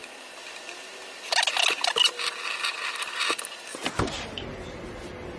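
Irregular knocking, clatter and splashing at a stainless steel kitchen sink, starting about one and a half seconds in and lasting about two and a half seconds, as a wet whetstone is handled over the basin.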